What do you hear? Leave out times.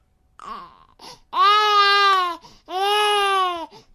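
Infant crying.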